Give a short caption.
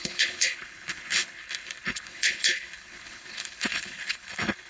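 Sharp clicks and knocks, mostly in pairs, from an action camera and its metal mounting bracket being handled and set in place inside a tyre.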